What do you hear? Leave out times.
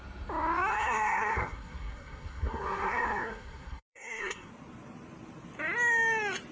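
Domestic cats meowing.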